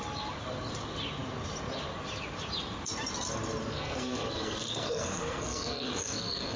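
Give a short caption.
Rattles and flutters at a wire bird cage holding a turtle dove as its door is worked open.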